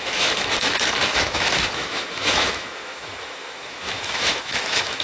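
Plastic mailer pouch crinkling and rustling in the hands as it is handled to be opened, in scattered crackles with a quieter stretch in the middle.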